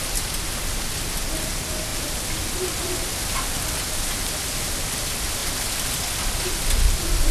Soundscapes > Nature
Ambience Outdoor WetSnow
cold, wet, slush, soundscape, atmosphere, ambient, background, footsteps, weather, nature, field-recording, soft, winter, snow